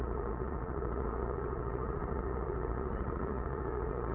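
Go-kart's small engine idling steadily, picked up by a camera mounted on the kart.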